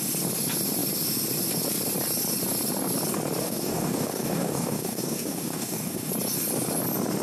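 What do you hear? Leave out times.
Steady running noise of a gillnet fishing boat's engine.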